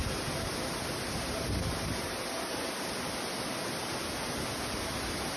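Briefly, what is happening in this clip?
Large waterfall pouring into a plunge pool: a steady, full rush of falling water.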